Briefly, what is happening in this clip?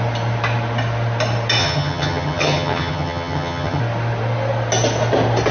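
Metal spoon and pot lid clinking against a small saucepan while sweet peas are stirred: a few sharp, ringing clinks.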